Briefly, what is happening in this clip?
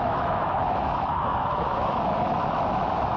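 CavitCleaner cavitation cleaning gun running underwater, its jet blasting barnacles and growth off a boat hull: a loud, steady, unbroken rushing noise heard through water.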